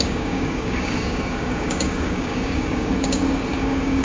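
Computer mouse clicks: four quick pairs of sharp clicks, a second or so apart, over a faint steady room hum.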